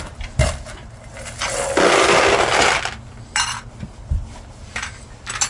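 Hard clinks and knocks of rocks and a rock-tumbler barrel being handled: a sharp knock about half a second in, then a rattling scrape lasting about a second, then a few lighter clinks.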